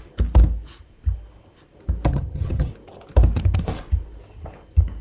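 Typing on a computer keyboard: uneven runs of keystrokes with short pauses between them.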